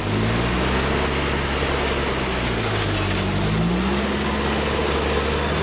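Lifted off-road pickup truck's engine revving up and down as the truck crawls over a rutted dirt trail, the revs rising again about four seconds in.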